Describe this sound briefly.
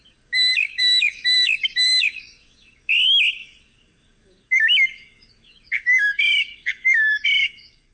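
Recording of a northern mockingbird singing. It goes through about seven different phrases, each a quick note repeated several times before it switches to a new one, with short pauses between phrases.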